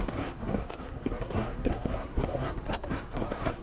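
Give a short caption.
Loud, dense crunching as mouthfuls of soft, powdery freezer-frost ice are bitten and chewed, a rapid crackle of many small bites with no pause.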